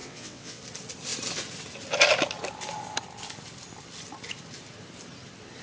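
Monkeys moving and handling things close by: scattered light patter and rustling. A louder rustling burst comes about two seconds in, followed by a brief thin call-like tone.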